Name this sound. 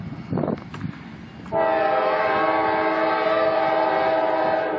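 train horn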